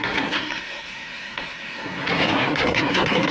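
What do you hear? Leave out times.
A homemade gold detector machine running.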